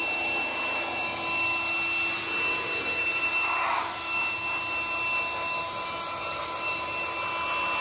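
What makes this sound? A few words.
air blower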